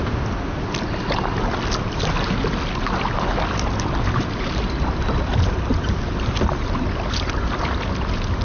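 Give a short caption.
Kayak paddling on a river: paddle strokes moving water, with irregular sharp drips and splashes over a steady low rumble.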